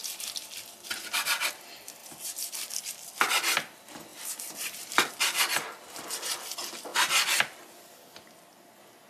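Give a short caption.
Bamboo rolling mat rubbing and clicking as a gimbap roll is pressed and rolled in it.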